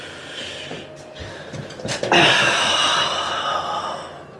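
A man's breathy laughter in two bursts: a softer one at the start and a louder one about two seconds in that trails off.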